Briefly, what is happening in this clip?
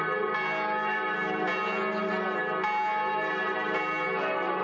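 Several large church bells ringing together in a full, continuous peal, their overlapping tones sounding without a break.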